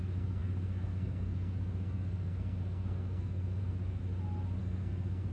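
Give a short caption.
Steady low diesel hum and running rumble heard inside a Japanese 12-series passenger coach as the diesel-hauled train moves slowly along.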